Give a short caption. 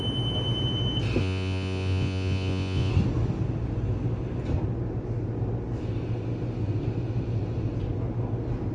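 Interior running sound of a Taiwan Railway commuter electric multiple unit heard inside the car by a door: a steady low rumble of wheels on rail.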